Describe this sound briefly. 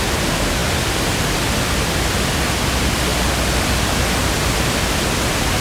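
Chagrin River in flood after heavy rainfall, its muddy water rushing over rapids and falls in a steady, dense rush.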